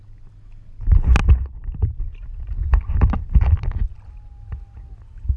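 Sea water sloshing and splashing against the camera at the surface. It comes in irregular loud gushes that begin about a second in as the camera bobs at the waterline.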